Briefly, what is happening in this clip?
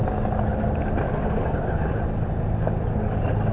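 Radio-controlled rock crawler's electric motor and gears whirring faintly and steadily as it crawls slowly over rocks.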